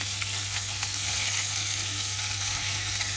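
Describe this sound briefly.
Food frying in a hot pan: a steady sizzle with a low hum underneath.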